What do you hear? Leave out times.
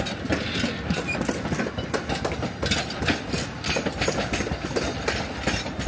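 Durango and Silverton narrow-gauge steam train hauled by K-28 No. 473 running past, its wheels clattering steadily over the rails.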